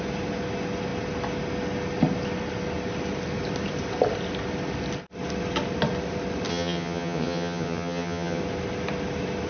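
Vinegar being poured between plastic containers, a trickle of liquid over a steady hum, with a few light clicks of plastic being handled. The sound cuts out for an instant about halfway.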